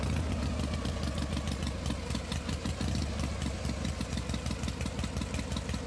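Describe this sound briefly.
Small diesel water-pump engine cuts in suddenly and runs steadily at idle with a fast, even chugging.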